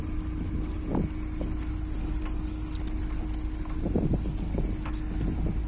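Horse-drawn carriage on the move: a low rumble of wheels with wind on the microphone, and a few scattered hoof clops.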